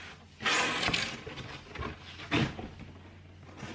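Cardboard box being opened by hand: flaps and packing rustling and scraping, with a loud rustle about half a second in and a couple of short knocks later.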